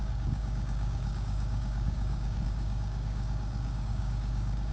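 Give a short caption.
0.7 m³ Caterpillar excavator's diesel engine idling steadily, with a few faint knocks along the way.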